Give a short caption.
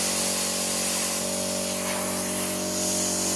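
Stahlwerk CT 520 P plasma cutter cutting through sheet steel: a steady hiss of the air-plasma jet over a buzzing electrical hum.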